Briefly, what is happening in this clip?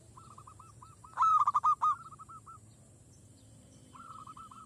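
Zebra dove (merbok) cooing close by.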